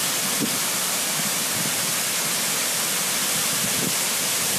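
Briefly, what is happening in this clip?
Tall waterfall pouring down a rock face: a loud, steady rush of falling water.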